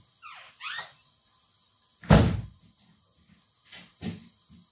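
Kitchen items being put away: a short squeak, then one loud thump a little over two seconds in, followed by two lighter knocks, like a cupboard door and objects being set down.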